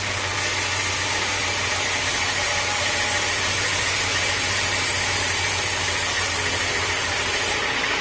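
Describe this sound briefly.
Band sawmill running and sawing a teak log: a steady whir of the band blade cutting through the wood over the hum of the mill's drive.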